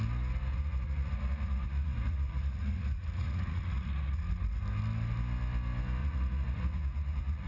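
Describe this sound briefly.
Kawasaki Teryx side-by-side's V-twin engine running hard, heard from on board, its pitch rising and falling again and again with the throttle. Under it runs a steady rush of wind and driving noise.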